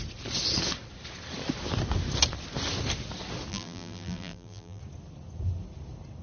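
Quilted nylon poncho liner rustling and swishing as it is shaken out and spread over a wool blanket, with a sharp click about two and a half seconds in. The rustling turns quieter and duller in the second half as the liner is tucked in.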